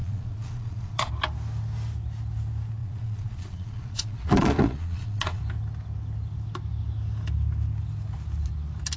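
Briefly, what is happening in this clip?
Scattered metallic clicks, knocks and scrapes of hand tools and parts being handled under a car while an oil filter is fitted, over a steady low hum.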